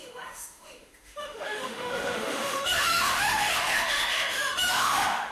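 Theatre audience laughing: a loud burst of laughter swells about one and a half seconds in, holds for a few seconds and dies away near the end.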